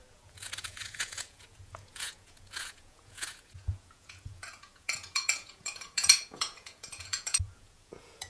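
Food-preparation handling sounds: chopped onion dropped into a plastic basin, then a metal spoon scraping and clinking inside a glass jar of red pepper paste, with a dense run of clinks about five to six and a half seconds in.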